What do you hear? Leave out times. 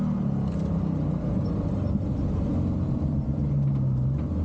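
A motor vehicle's engine running continuously, its pitch rising and falling with the throttle, with rumbling road noise underneath.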